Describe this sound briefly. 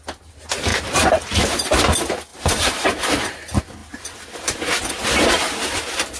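Gear being handled while packing up.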